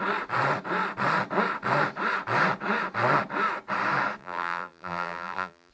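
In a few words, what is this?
hand saw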